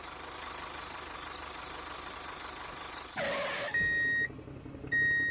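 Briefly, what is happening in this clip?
A miniature model tractor's small motor running.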